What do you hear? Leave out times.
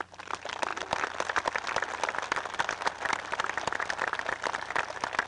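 A large crowd applauding.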